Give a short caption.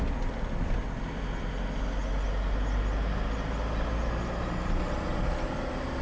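Vehicle engine and road noise heard from inside the cab while driving at a steady speed: a low, even rumble.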